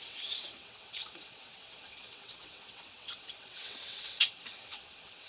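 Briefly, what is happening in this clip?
Eating at close range: chewing and wet squishing of rice and curry mixed by hand on steel plates, with a few sharp clicks.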